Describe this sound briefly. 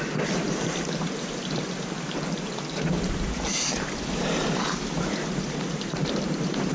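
A climber scrambling on bare rock: scattered short scrapes and scuffs of hands and boots against the stone, over a low, steady background hiss.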